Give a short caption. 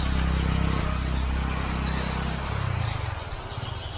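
Insects droning in a steady high-pitched tone.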